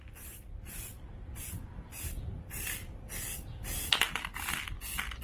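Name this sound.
spray can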